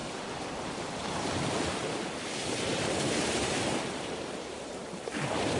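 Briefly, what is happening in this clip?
Waves washing in continuously.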